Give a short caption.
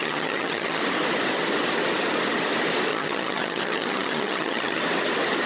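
Water rushing steadily over a low spillway weir, a constant even roar with no break.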